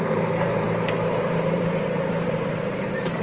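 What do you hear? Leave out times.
Several bumper boats' small motors running together in a steady, even drone.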